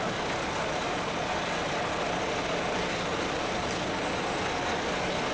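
Steady rumble of vehicle engines in slow street traffic, with no siren sounding.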